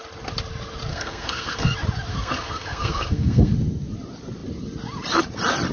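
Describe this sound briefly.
RC rock crawler's brushless motor and drivetrain whining as it crawls over creek-bed rocks, coming and going with the throttle, with scraping and rustling as it pushes through rock and dry grass.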